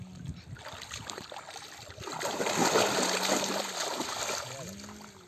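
Shallow muddy pond water churned and splashed by wading legs and hands, the splashing swelling to its loudest about halfway through as a man thrashes his hands into the water to grab a fish.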